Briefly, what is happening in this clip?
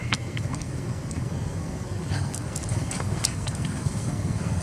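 Outdoor ambience.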